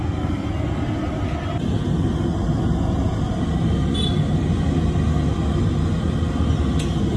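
Medu vadas deep-frying in a large kadai of hot oil: a steady sizzle under a low rumble. A slotted steel ladle gives a few light clinks, about halfway through and again near the end.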